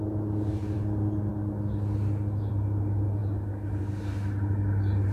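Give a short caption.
A steady low mechanical hum that holds one even pitch throughout.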